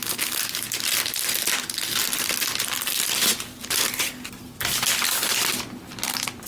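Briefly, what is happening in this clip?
Plastic pouch of a MealSpec flameless ration heater crinkling and rustling as it is opened by hand and the heating-element bag is pulled out, on and off with a couple of short pauses.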